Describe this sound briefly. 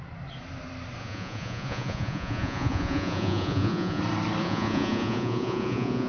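Engines of several classic race and rally cars revving hard as they come through a bend, their pitch rising and falling with throttle and gear changes.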